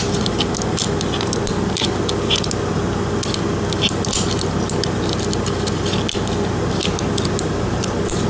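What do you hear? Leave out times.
Hook pick and tension wrench working the pins of a U-Haul disc padlock during single pin picking: small, irregular metallic clicks and scrapes, often in quick clusters.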